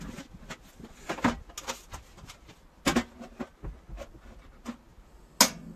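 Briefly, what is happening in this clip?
Scattered quiet knocks and clicks of a portable gas cartridge stove being handled and set down inside a plywood galley box.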